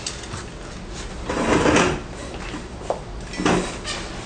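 Two brief household handling noises: the first comes about one and a half seconds in and lasts about half a second, the second is shorter and comes near the end.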